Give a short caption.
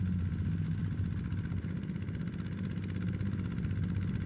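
Single-cylinder diesel engine of a two-wheel walking tractor running steadily under load as it pulls a loaded trailer through a muddy rice field.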